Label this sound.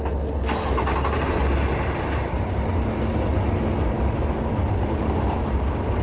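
skid steer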